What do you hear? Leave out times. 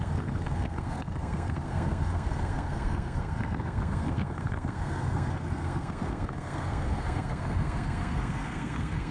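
Vintage car's engine running steadily under way, with wind and road noise, heard from on board the car.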